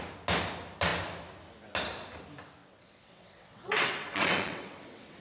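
Hand hammer striking a centrifugal pump part clamped in a bench vise: six ringing metal blows, four in the first two seconds, a pause, then two more close together. The blows are knocking out a bearing whose outer ring is stuck in its housing.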